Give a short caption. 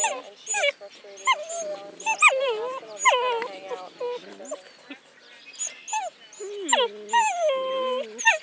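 Wolf pups whining and squealing: a rapid string of short, high whines that slide up and down.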